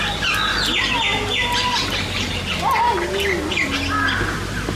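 Several birds calling, with short chirps and whistled, sliding notes throughout. A few light clicks come from Malabar spinach stems being cut by hand.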